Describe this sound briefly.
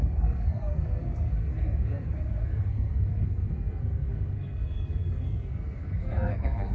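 A steady low rumble throughout.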